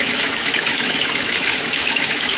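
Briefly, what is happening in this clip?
A mountain stream trickling faintly over rocks: a steady, soft wash of running water.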